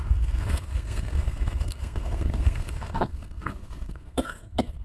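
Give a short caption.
Metal spoon and fork stirring through a bowl of noodle soup, with clicks and scrapes against the bowl, over a steady low rumble.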